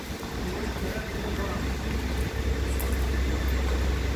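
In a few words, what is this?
street traffic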